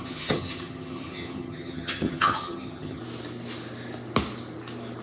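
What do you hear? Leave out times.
A spoon clinking and scraping against a bowl of rice in short, irregular taps, about a dozen spread across the stretch, over a faint steady hum.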